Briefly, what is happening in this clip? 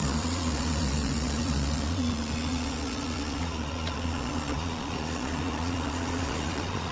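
Ford 6.7 Power Stroke V8 diesel running with the PTO engaged, driving the hydraulic pump of the Versalift boom as the boom is operated.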